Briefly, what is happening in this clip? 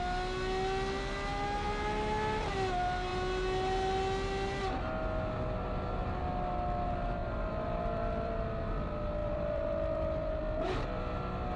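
Ferrari 812 GTS's 6.5-litre V12 through a Novitec aftermarket exhaust, heard from inside the cabin, accelerating hard through the gears: the engine note climbs, drops back at a few quick upshifts and pulls on to a high pitch.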